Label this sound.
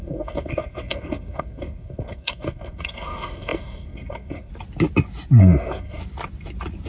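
chewing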